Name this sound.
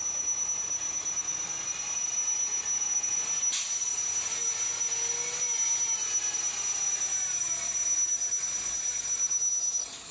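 dump truck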